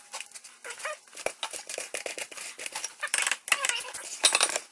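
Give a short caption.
A spoon clinks and scrapes against a metal muffin pan as sticky batter is scooped into the cups. A cat meows several times, in short calls that rise and fall.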